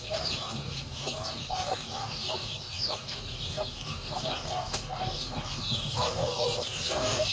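Chickens clucking against a dense chorus of many short, high, falling chirps.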